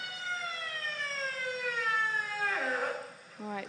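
Recorded whale call played over loudspeakers: one long, high call that slowly falls in pitch, then drops sharply and stops about three seconds in. A short, lower sound follows near the end.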